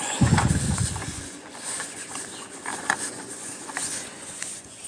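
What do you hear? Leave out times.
Footsteps and shuffling on gravelly dirt, with scattered small clicks and rustles.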